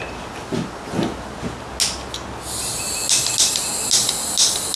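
Small gas torch's igniter clicking over and over, two to three clicks a second from about three seconds in, over a faint hiss of gas: the old torch is slow to light.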